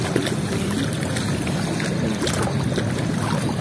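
Steady rush of river water, with faint distant voices underneath.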